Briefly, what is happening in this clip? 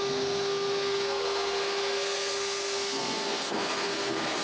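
Plastic injection moulding machine running a bucket-mould cycle.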